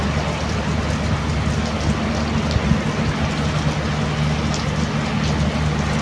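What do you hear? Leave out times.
Heavy rain falling steadily: a dense hiss with many small drop taps, over a steady low hum.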